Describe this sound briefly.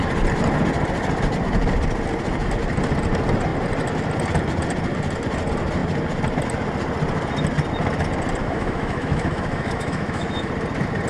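Ride-on miniature railway train running along its track: a steady mechanical running noise.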